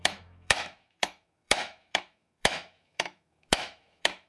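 Hammer striking a seal driver seated in a KTM 125SX crankshaft main bearing, about two sharp ringing taps a second, to drive the tight bearing out of the warmed aluminium crankcase half.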